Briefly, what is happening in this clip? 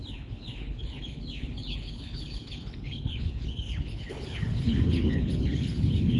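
Birds chirping in quick runs of short falling notes.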